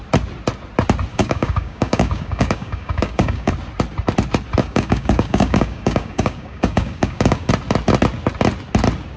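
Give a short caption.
Fireworks display.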